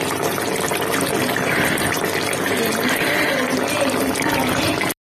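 Fish curry gravy simmering in a pan: a steady bubbling with small pops and crackles, cutting off suddenly near the end.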